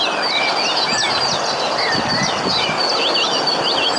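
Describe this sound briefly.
Many birds chirping and twittering, with a rapid high chattering trill running through much of it, over a steady low background noise.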